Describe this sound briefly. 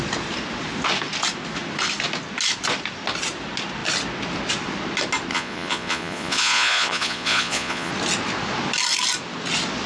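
Steel bricklaying trowel clinking and tapping on bricks and scraping mortar as facing bricks are laid: many sharp taps throughout.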